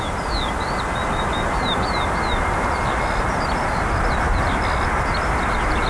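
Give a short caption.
Airbus A319 jet engines on final approach and landing in strong gusty wind, with a low wind rumble on the microphone throughout.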